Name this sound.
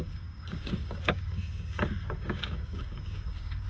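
hose handling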